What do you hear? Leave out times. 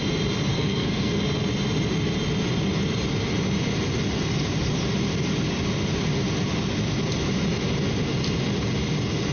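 Steady cabin noise of a Boeing 777-300ER in flight: the GE90 turbofan engines and the rushing airflow heard from inside at a window seat.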